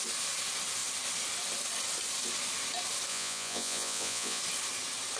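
Sliced okra, onion and tomato sizzling steadily in hot oil in a metal pot as a metal spoon stirs and scrapes through them, stir-frying with the lid off.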